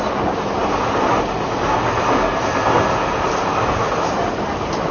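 Stockholm metro train running between stations, heard from inside the car: a steady rumble of wheels on the rails and motors, with a few faint clicks.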